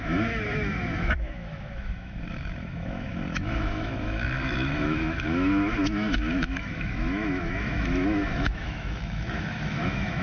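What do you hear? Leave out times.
Motocross bike engine heard from a camera on the bike, revving up and falling back again and again as the rider throttles through the corners and straights, over a heavy low rumble.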